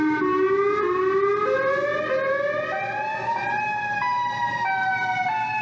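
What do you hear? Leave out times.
Several outdoor tornado warning sirens wailing together at slightly different pitches.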